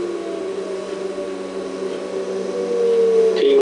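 A steady electrical hum with a faint higher tone above it. Twice, a tone slowly slides down in pitch, each time for about a second and a half. Near the end a man's voice starts speaking.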